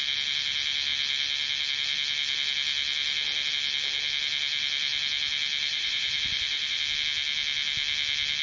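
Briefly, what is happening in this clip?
Bear cicada (kumazemi, Cryptotympana facialis) singing.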